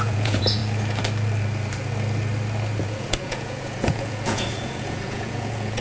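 Steady low hum with a few light clicks and rustles scattered through it, the strongest near the middle and a couple close together a little later.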